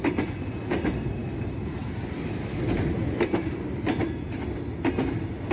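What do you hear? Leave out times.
Covered freight box wagons rolling past close by: a steady rumble of wheels on rail, with wheelsets clicking over the rail joints in repeated clusters.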